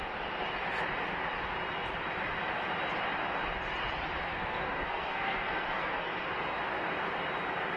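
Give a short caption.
Airbus A380's four Rolls-Royce Trent 900 turbofans running at low power as the airliner turns to line up on the runway: a steady jet rumble and hiss.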